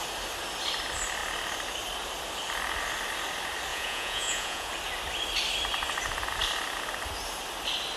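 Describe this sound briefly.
Outdoor ambience by a flock of mallards: scattered short duck calls over a steady background hiss.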